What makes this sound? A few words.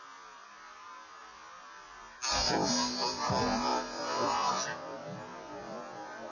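shotgun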